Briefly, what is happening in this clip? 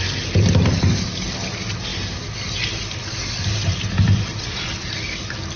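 A metal vegetable peeler scraping strips off a green papaya in quick repeated strokes.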